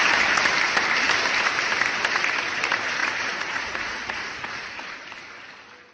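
Audience applauding, dense clapping that fades out gradually and stops about five and a half seconds in.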